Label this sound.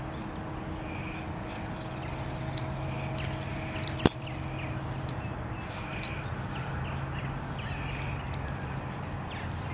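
bird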